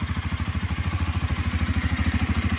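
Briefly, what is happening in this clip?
CF Moto CForce 520L ATV's single-cylinder four-stroke engine idling steadily.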